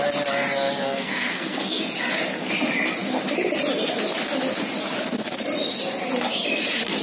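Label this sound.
pigeon wings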